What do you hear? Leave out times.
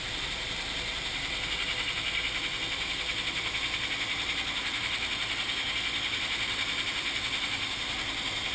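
AH-1 Cobra helicopter in cruise flight heard from inside the cockpit: loud, steady turbine and rotor noise with a faint high whine, unchanging throughout.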